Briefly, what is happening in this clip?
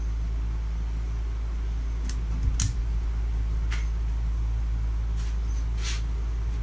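Electric pedestal fan running with a steady low hum, and scattered light clicks and taps as seals are worked onto a steel hydraulic ram gland held in a bench vice.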